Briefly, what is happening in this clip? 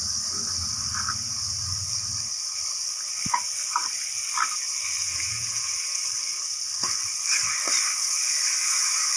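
Fried onions and ginger-garlic paste sizzling steadily in hot oil in a metal pan, cooking off the raw garlic and ginger. A slotted metal spoon stirs through them.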